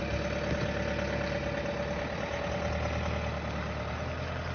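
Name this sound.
van engine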